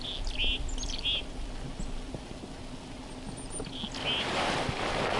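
Small birds chirping in short high bursts over faint outdoor noise, with a louder broad noise swelling near the end.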